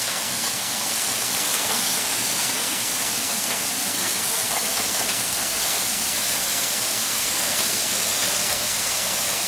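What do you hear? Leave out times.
Heavy rain mixed with hail falling in a downpour, a steady even hiss.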